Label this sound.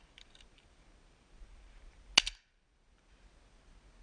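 shotgun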